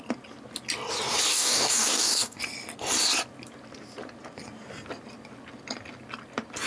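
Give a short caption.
Close-miked eating of raw salmon strips: soft, wet chewing with a few loud noisy slurps.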